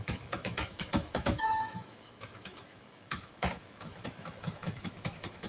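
Computer keyboard keys typed in quick runs of clicks, with a sparser stretch in the middle.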